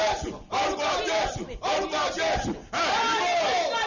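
A man and a woman praying aloud together, loud and fervent, their shouting voices overlapping in long phrases broken by brief pauses.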